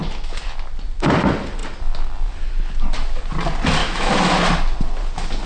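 A large bonsai forest's root mass being lifted and set down into a pot of akadama soil: a few thumps, with the scrape and rustle of soil and roots.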